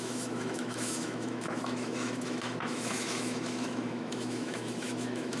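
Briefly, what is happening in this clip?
Card stock and paper being handled: soft rustles and a few light clicks and taps as the backing strip is peeled off double-sided tape and the card is lined up. A steady low hum runs underneath.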